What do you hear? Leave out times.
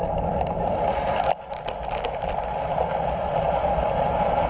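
Steady running noise of a vehicle under way, with a few brief dips.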